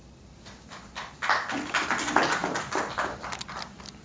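Brief applause from a small audience, starting about one and a half seconds in and thinning to a few scattered claps near the end.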